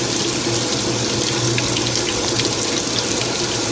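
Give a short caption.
Top-load washing machine filling: a stream of water pours from the fill inlet into the tub and splashes steadily, with a steady low hum underneath.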